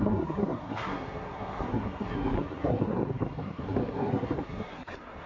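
A single short vehicle horn toot about a second in, over gusty wind buffeting the microphone.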